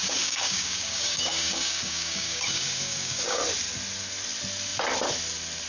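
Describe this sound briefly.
Peeled field beans (birde) frying in hot oil in a stainless-steel kadhai, sizzling steadily while a steel spoon stirs them, with frequent clicks and scrapes of metal on the pan.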